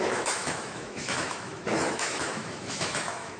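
Table tennis ball being struck again and again by a light 13 mm balsa-wood paddle and bouncing on the table during backhand flick practice: a steady run of sharp clicks, about three a second, in a large hall.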